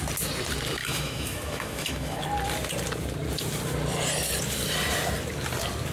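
Crisp crunches and clicks of unripe green mango being bitten into and cut up, about six sharp snaps at irregular intervals.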